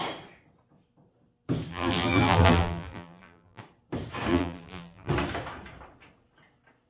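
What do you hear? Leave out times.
Lowrider hydraulic suspension on a 1991 Chevy S10 being switched up and down.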